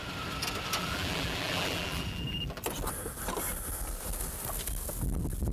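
Pickup truck driving slowly over grassy pasture: the engine runs steadily, with tyre noise over the grass.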